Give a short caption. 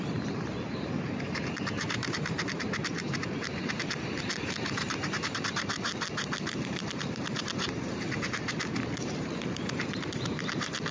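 Eurasian red squirrel gnawing a hazelnut shell with its incisors.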